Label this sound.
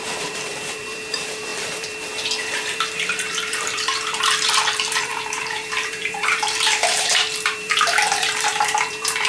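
pouring liquid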